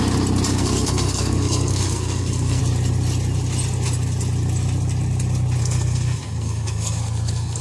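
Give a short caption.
Swaraj 834 XM tractor's three-cylinder diesel engine running steadily under load while pulling a cultivator through hard ground.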